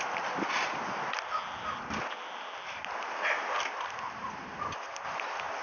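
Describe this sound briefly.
A beagle giving short dog vocalizations, with scattered sharp taps and clicks.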